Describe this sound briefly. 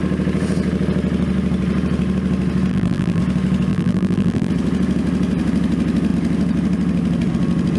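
2008 Suzuki Boulevard C50 (VL800) motorcycle's 805 cc V-twin idling steadily.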